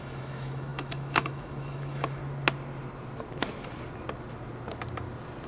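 Handling noise from a camera being moved and re-aimed: a few light clicks and knocks, over a steady low hum that fades out past the middle.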